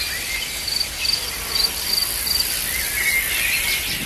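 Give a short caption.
Forest ambience of insects trilling and birds chirping.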